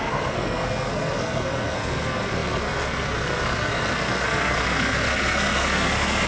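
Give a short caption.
Vehicle engines idling and running in a queue of traffic.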